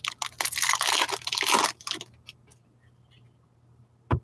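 A stack of Upper Deck Allure hockey cards being handled and slid against one another, a dense rustling scrape for about two seconds. A single short click follows near the end.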